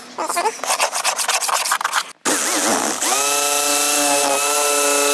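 Scratchy rubbing for about two and a half seconds, then a corded jigsaw cutting corflute plastic sheet: its motor comes up to speed and runs with a steady whining hum over the rasp of the blade.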